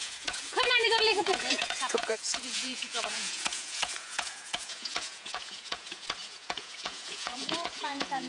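Knife chopping steadily on a wooden board, about three sharp strokes a second. Brief voices come in about half a second in and again near the end.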